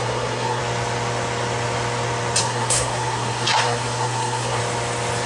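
Steady hum of a kitchen fan with a faint hiss, and a single sharp click about three and a half seconds in.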